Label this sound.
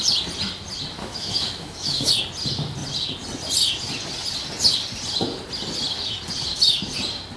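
bird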